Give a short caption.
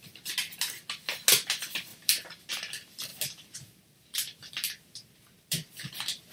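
Origami paper being folded and creased by hand: faint, quick, irregular crinkles and crackles of the sheet, with a couple of duller knocks of hands on the cutting mat.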